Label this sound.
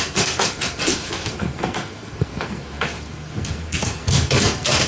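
bird bathing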